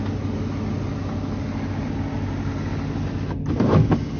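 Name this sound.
sunroof motor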